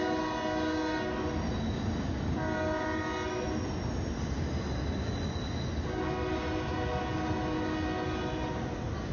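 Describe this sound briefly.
Diesel freight locomotive's air horn sounding a chord in four blasts (two long, one short, one long) over the steady rumble of the passing freight train.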